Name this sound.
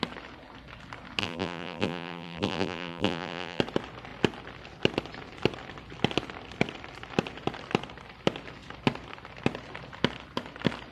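rain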